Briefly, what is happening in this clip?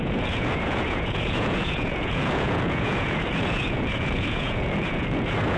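Wind buffeting a helmet-mounted camera's microphone during a fast mountain-bike descent: a loud, steady rush of noise with a thin, wavering high whistle running through it.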